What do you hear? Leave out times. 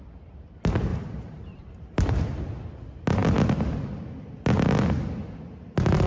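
Aerial firework shells bursting.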